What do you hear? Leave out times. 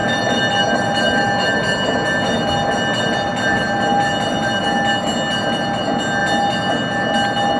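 MLW S3 switcher locomotive's six-cylinder ALCO 539 diesel engine running as the locomotive rolls slowly across a street crossing, with a steady whine held over the engine noise.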